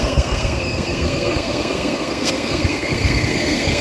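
Electric drive motor of an HBX 16889 1/16-scale RC monster truck whining steadily as the truck runs across stone paving, the pitch drifting a little with the throttle, over a low rumbling noise.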